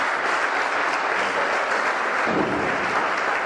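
Audience applauding steadily, with the dense patter of many hands clapping.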